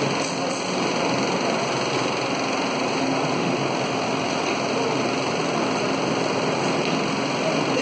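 A felt blackboard duster wiping chalk off a chalkboard, heard over a steady rushing background noise.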